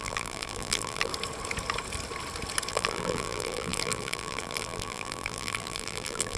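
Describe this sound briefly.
Underwater sound recorded from a camera under the sea: a steady rush of water with scattered sharp clicks.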